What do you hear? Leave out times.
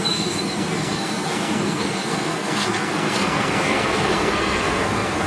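Hot oil sizzling as dough balls deep-fry in a kadai, over a steady low rumble.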